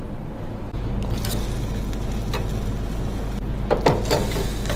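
Steel tongs clicking and scraping against a metal tray and a wire grill rack as pig's trotters are picked up and set down: a few light ticks, then a louder cluster of clinks about four seconds in. A low steady hum runs underneath from about a second in.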